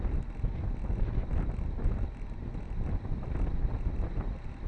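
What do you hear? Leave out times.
Steady wind rush buffeting the microphone of a camera riding on a road bicycle at speed.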